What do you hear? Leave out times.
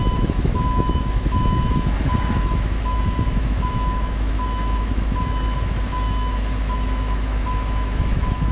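JLG 150HAX boom lift's motion alarm beeping, an even, steady series of short high beeps that goes on the whole time, over a loud low rumble of wind on the microphone.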